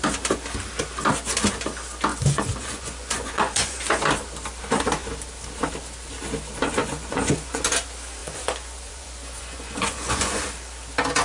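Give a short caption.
Screwdriver and metal cassette-deck chassis: irregular sharp clicks and knocks as screws are worked out and the casing is handled, over a steady low hum.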